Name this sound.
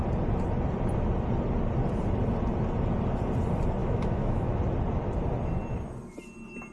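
truck road noise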